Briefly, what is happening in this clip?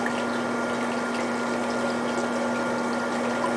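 A steady hum at a fixed pitch over a constant hiss.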